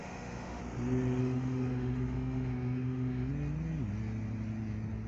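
A low voice holding long, steady notes, sliding to a lower note about three and a half seconds in, over a steady hiss; a short noisy burst comes near the end.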